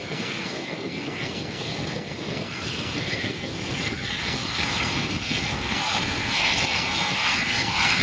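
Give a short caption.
Eurofighter Typhoon's twin Eurojet EJ200 turbofans running at taxi power: a steady jet rush with a high-pitched whine.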